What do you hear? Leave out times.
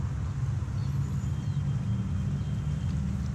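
Steady low outdoor rumble, its energy almost all deep in the bass, with no distinct events.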